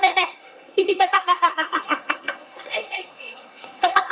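A child laughing hard in three bursts of quick, repeated ha-ha pulses, with short pauses between.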